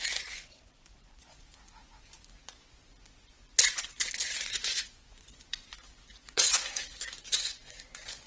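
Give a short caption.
Crinkling of a plastic sprinkle bag and rattling sprinkles, in about four short bursts, as sprinkles are shaken onto a frosted cake.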